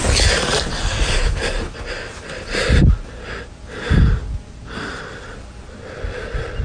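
A person breathing heavily and unevenly close to a phone microphone, with two louder low puffs about two and a half and three and a half seconds in.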